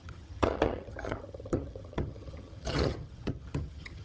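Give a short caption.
A marking tool scratching across a bundle of thin wooden kumiko strips, drawn along a straightedge to lay out the joint grooves: a series of separate scratching strokes, some short and a few longer, over a faint low hum.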